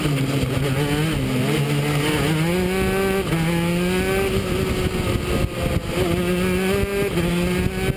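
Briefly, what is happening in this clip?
Go-kart engine running under load on track, its pitch rising as it accelerates and dropping as the throttle is lifted, over and over.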